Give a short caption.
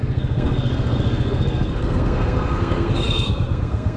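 Royal Enfield Meteor 350's single-cylinder engine running while ridden, heard from on the motorcycle as a steady low pulsing beat. The pulses stand out more clearly in the later part of the clip.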